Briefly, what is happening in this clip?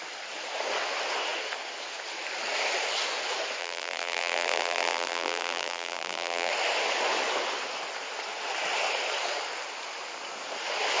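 Seaside outdoor ambience.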